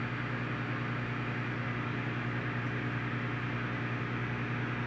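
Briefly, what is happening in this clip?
Steady low electrical hum with an even hiss over it, from running aquarium equipment.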